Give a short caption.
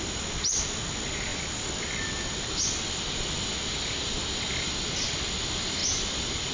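Steady high-pitched insect drone of outdoor forest ambience.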